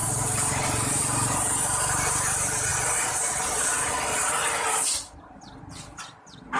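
Oxy-fuel gas torch hissing steadily, then shut off about four and a half seconds in with a sharp pop. A few light metal clicks and a knock follow.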